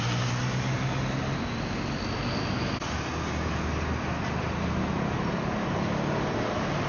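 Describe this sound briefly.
Heavy diesel trucks driving past on a busy road: steady engine noise whose pitch shifts as they pull through, over tyre and traffic noise.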